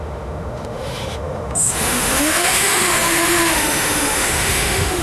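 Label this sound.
drone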